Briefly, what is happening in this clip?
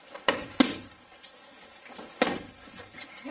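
Taekwon-Do kicks landing on padded, hand-held kick shields.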